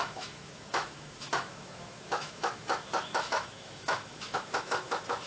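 Taps on the glass screen of an interactive display board while drawing on it: a few sharp, irregular taps at first, coming quicker from about two seconds in.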